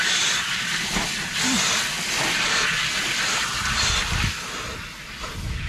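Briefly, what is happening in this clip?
Water under well-pump pressure spraying out of an open outdoor faucet head with a steady hiss, the faucet's stem and worn washer out and no shutoff valve to stop the flow.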